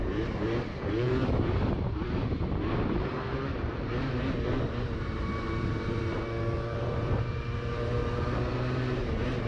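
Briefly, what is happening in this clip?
Yamaha Zuma scooter's two-stroke engine, fitted with a Malossi 70 cc cylinder kit and Malossi expansion pipe, revving under way.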